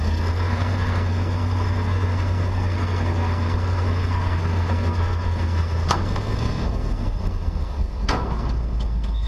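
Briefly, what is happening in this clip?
Tow truck engine running steadily.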